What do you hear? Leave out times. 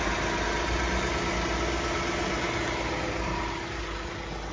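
Toyota Sienna minivan engine idling steadily.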